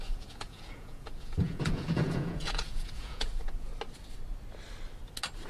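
Pliers and a screwdriver clicking and scraping against the small metal horseshoe clips of a drum brake shoe assembly as they are worked loose, with irregular sharp metal ticks and a louder click near the end.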